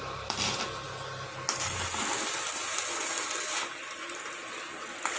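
Arc of a Ryu inverter stick welder crackling and hissing steadily as the electrode lays a bead on a thin steel strip, the crackle swelling and easing a few times as the arc length changes.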